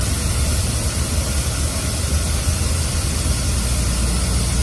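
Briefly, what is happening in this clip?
Inside the cabin of a Scania OmniExpress coach at highway speed: the air conditioning blows with a loud, steady rush over the low, even drone of the engine and tyres.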